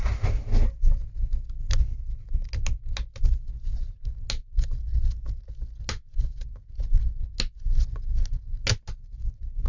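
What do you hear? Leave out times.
Plastic screen bezel of a laptop being pried off its clips by hand: many irregular sharp clicks and snaps as the clips release.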